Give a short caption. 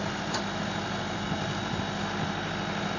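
Mahindra 475 tractor's diesel engine running steadily, powering the hydraulics of a tractor-mounted backhoe as its arm digs.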